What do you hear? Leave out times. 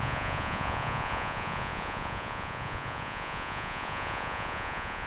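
Steady outdoor rail-yard and city background noise, with the low engine hum of a distant, slowly approaching diesel locomotive.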